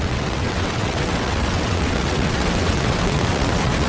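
Terran 1 rocket's first-stage engines, nine Aeon 1 methane-oxygen engines, firing at liftoff: a continuous loud rushing noise, strongest in the deep lows, swelling slightly as the rocket climbs off the pad.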